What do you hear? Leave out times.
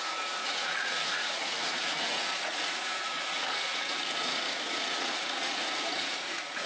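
Roomba robot vacuum running.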